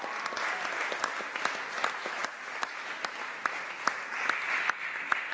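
Audience applauding: a dense, steady patter of clapping, with sharp single claps from someone close by standing out.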